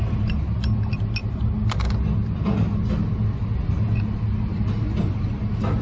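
A steady low mechanical rumble, with scattered light metallic clicks as screws are backed out of an aluminium guide bar with a T-handle Allen key and the bar is handled.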